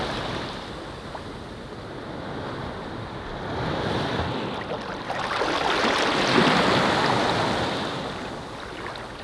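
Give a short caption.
Small waves washing onto a sandy shore.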